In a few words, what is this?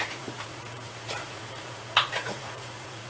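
perfume sample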